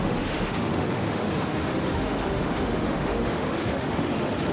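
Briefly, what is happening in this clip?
Steady wind noise buffeting the microphone, mixed with the road and traffic noise of a truck moving at highway speed.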